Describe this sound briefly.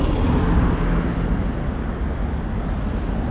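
Road traffic: cars driving past on a city street, with a steady tyre and engine rumble that swells a little as individual cars go by.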